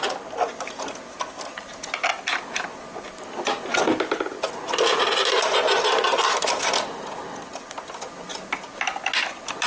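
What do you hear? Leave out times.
HDMI cables being handled and plugged into a video mixer's ports: faint, irregular clicks of connectors and plastic, with short bursts of cable rustling.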